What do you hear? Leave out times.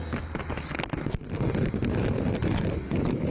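HO scale model train running along its track, heard up close from on board.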